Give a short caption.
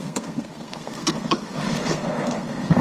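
Riding noise on a rough, wet dirt track: wind on the microphone with scattered clicks and rustles from a plastic rain cover brushing against the camera.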